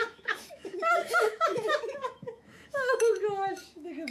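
Young girls laughing in quick repeated bursts, loudest about a second in, then a longer voice that falls in pitch near the end.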